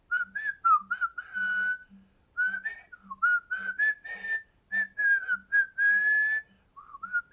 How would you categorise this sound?
Sound effects > Human sounds and actions